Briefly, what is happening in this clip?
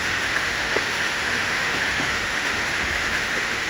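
Steady rain falling on wet pavement and puddles beside snowbanks, an even hiss.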